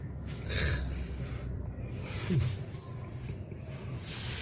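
Kitten hissing and spitting in three short, sudden bursts at a reaching hand, a defensive warning from a frightened kitten.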